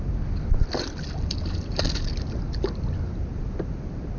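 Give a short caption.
Handling noise on a plastic fishing kayak: knocks of gear against the hull and water splashing beside the boat, over a steady rumble of wind on the microphone.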